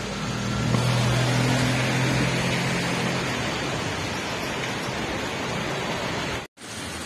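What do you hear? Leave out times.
Heavy rain falls steadily on a flooded street as vehicles drive through the water.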